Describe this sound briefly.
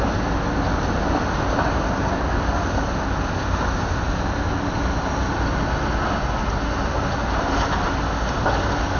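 A tracked excavator running as it demolishes a brick building, under steady street traffic noise.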